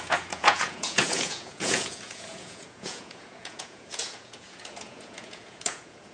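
Rustling and light clicking of a paper instruction sheet and cardboard packaging being handled and unfolded, busiest in the first two seconds, then a few scattered ticks.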